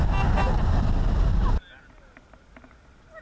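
Loud rushing rumble inside a car, with voices mixed in, which cuts off abruptly about one and a half seconds in. A much quieter stretch with faint, distant voices follows.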